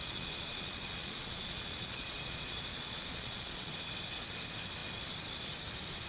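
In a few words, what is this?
cricket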